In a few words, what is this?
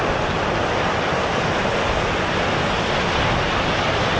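ocean water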